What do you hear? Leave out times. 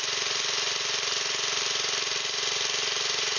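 Older Briggs & Stratton single-cylinder gas engine running steadily, belt-driving a GM alternator wired as a self-energized generator.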